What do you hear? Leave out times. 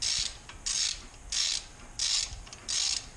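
Hand ratchet working a bolt with a steady back-and-forth.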